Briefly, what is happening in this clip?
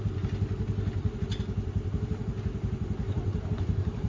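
A motor vehicle engine idling close by, a steady rapid low pulse.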